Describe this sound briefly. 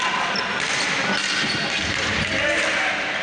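Ball hockey play in a large arena: sticks clacking on the ball and the hard floor in scattered sharp knocks, mixed with indistinct shouting from players and spectators.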